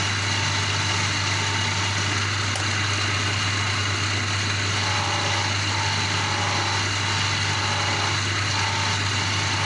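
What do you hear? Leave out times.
Motor-driven lapidary polishing wheel running steadily while turquoise stones are pressed against it to finish their polish.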